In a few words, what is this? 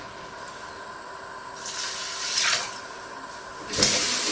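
water tap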